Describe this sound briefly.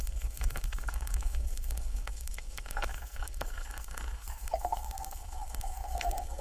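Underwater sound picked up by a camera mounted on a speargun: a steady low rumble of water moving against the housing, with scattered clicks and ticks.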